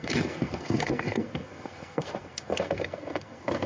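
Irregular light clicks, taps and rustles of handling under a car's dashboard: a camera being moved and bumped against plastic dash trim and the HVAC box.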